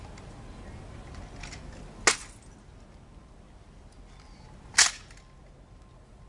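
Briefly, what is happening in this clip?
Three sharp slaps and clacks of an M14 rifle being handled during a ceremonial rifle inspection, as gloved hands strike the rifle and snap it into position.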